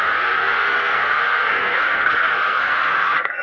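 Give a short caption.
Quadcopter's brushless motors and propellers whining at speed, pitch wavering with throttle.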